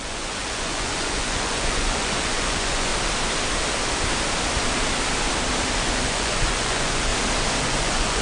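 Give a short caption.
Steady, even hiss of room tone with no distinct events.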